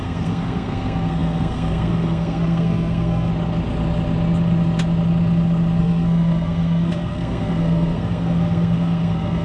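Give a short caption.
Tractor engine running at low revs while the tractor is manoeuvred into position, with a couple of sharp metallic knocks.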